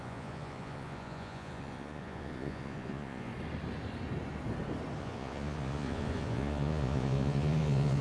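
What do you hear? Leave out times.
LNER J27 0-6-0 steam locomotive drawing a train of coaches slowly into a station, growing louder as it approaches.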